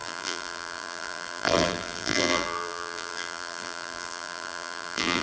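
Heavy enamelled cast iron pot and its lid set down hard: three loud clunks, about 1.5, 2.2 and 5.1 seconds in, the second ringing briefly like metal.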